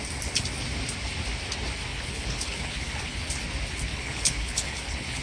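Steady heavy rain from a supercell thunderstorm, an even hiss with scattered sharp close drop taps.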